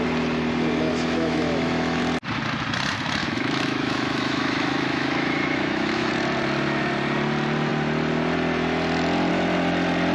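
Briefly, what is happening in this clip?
ATV engine running while riding along at a steady cruising speed.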